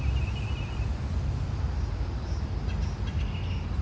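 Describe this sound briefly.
Outdoor ambience: a steady low rumble.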